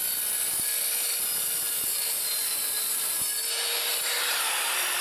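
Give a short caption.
Evolution R210SMS sliding mitre saw with its multi-purpose blade running at speed.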